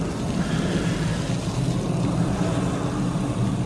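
Water spraying steadily from a garden hose through a hose-end foam sprayer onto a car's soapy body, over a steady low rumble.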